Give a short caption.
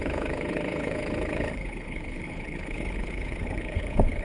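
Go-kart engine heard from on board, revving up and easing off in turn as the kart accelerates and slows for corners.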